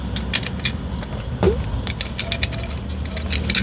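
Scattered light clicks and taps of hard plastic parts being handled as a Bluetooth speaker's plastic housing is pulled apart and its small button piece lifted out. There is a sharper click near the end.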